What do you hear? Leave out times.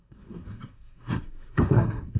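Handsaw cutting a wooden block, in bouts of quick back-and-forth strokes.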